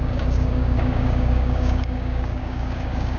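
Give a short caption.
Porsche 944 four-cylinder engines driving at low speed, a steady engine drone with the revs rising and falling several times as the cars pull away and move along.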